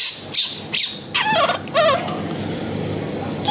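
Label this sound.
monkey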